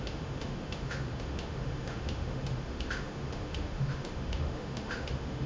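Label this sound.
kinetic sculpture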